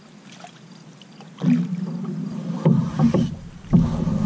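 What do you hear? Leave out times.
Wooden canoe being paddled: paddle strokes in the water with irregular knocks and a low rumble carried through the hull.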